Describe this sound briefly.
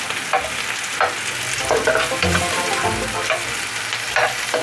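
Sliced onion sizzling in hot oil in a wok, a steady hiss. Frequent short clicks and scrapes come from a wooden spatula stirring the onion against the pan.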